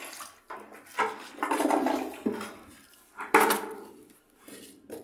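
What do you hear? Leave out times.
Water poured from a bucket into a newly installed ceramic toilet bowl to test its drain.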